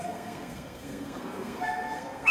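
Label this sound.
dog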